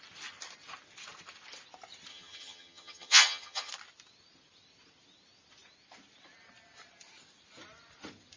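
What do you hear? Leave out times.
Handfuls of damp, sprouting wheat grain scooped out of a plastic bucket and dropped into thin plastic trays: scattered rustles and soft patters.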